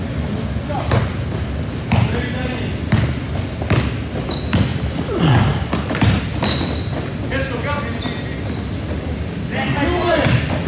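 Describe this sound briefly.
A basketball being dribbled on a hardwood gym floor during a game, with scattered short high squeaks and the echo of a large gym.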